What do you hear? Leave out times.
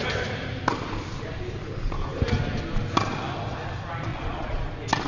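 Tennis rally.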